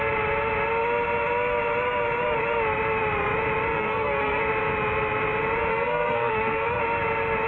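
FPV quadcopter's brushless motors and propellers whining steadily, recorded on the drone itself, with the pitch wavering slightly as the throttle shifts.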